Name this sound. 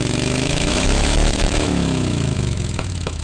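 golf cart engine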